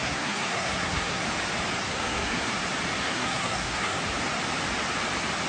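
Water pouring over a concrete dam's spillway crest and falling down its face: a steady, even rush of falling water with no pauses.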